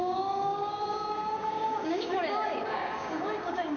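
A woman's voice drawing out a long exclamation on a held, slowly rising note, then quick up-and-down swoops of pitch from voices about halfway through, in a large domed hall.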